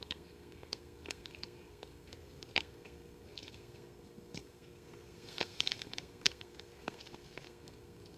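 Light handling sounds as powder is tipped from a plastic packet into a glass bowl: scattered soft clicks and crinkles, with a busier cluster a little past halfway, over a faint steady hum.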